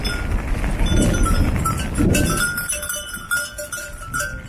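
Goats bleating twice in the first half, then a small collar bell on one of them tinkling in short repeated rings as they move about.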